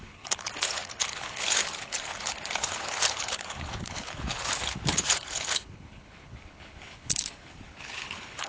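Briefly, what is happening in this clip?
Blue LEGO train running on plastic track: wheels clattering and clicking over the rails, swelling and fading in three long passes.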